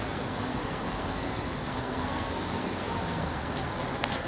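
City street traffic: a steady hum and rumble of cars passing a tram junction, with a couple of sharp clicks near the end.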